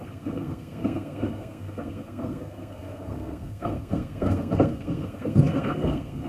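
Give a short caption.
Water rushing and splashing along the hull of a small single-handed sailing dinghy moving fast under sail, with waves knocking irregularly against the bow.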